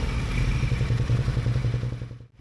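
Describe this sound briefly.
Ducati L-twin engine idling steadily with its front cylinder's misfire cured, both cylinders now reading alike on the diagnostics.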